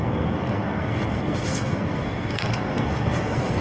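A few brief, faint scratches of a pencil drawn along a PVC pipe to mark a cutting line, over a steady low background hum.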